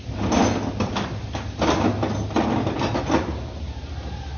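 Workshop clanking: a quick, irregular run of about seven metal knocks and clatters over some three seconds, from tools and parts being handled during engine removal.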